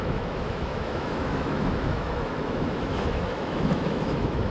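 Steady wash of ocean surf with wind rumbling on the microphone.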